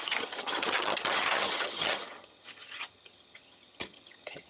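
A large flip-chart paper sheet rustling and crinkling as it is lifted and flipped over the top of the pad, for about two seconds. A single sharp click follows about four seconds in, as a marker is uncapped.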